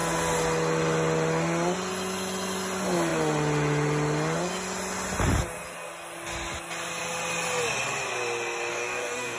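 Dirt Devil 12-amp upright vacuum cleaner running over a blanket, its motor whine sagging in pitch and recovering twice. A sharp thump comes about halfway through, and the running continues a little quieter afterwards.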